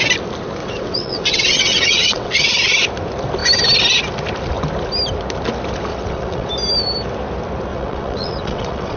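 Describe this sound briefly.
A flock of gulls calling: scattered short high calls.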